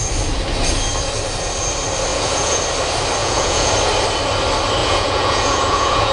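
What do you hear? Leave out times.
Double-stack container cars of a freight train rolling by at speed: a steady rush of wheels on rail, with clanks and wheel squeal on the curve.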